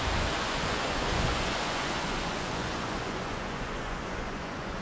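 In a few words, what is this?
wind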